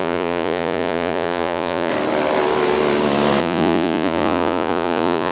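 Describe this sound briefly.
Several 500cc sprint car engines racing at high revs, their pitch rising and falling as the cars go through the turns and past.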